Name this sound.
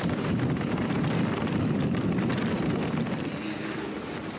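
wind noise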